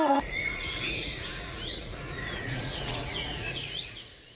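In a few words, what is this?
birds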